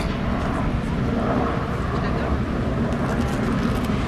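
Steady low rumble of a river tour boat under way, with wind noise on the open deck and faint voices of other passengers in the background.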